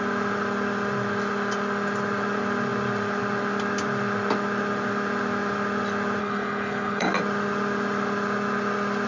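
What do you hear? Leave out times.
Steady electric hum made of several constant tones, like a running kitchen appliance.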